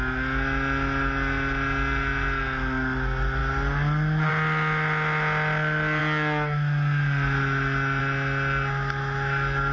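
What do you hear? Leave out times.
Electric motor and propeller of an E-flite Carbon-Z Cub RC plane in flight, a steady droning whine that rises and falls in pitch several times with the throttle.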